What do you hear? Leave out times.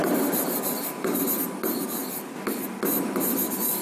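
Stylus writing by hand on an interactive smart board's glass touchscreen: a faint, uneven run of short scratchy strokes and light taps as letters are formed.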